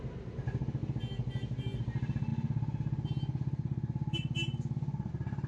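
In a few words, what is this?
engine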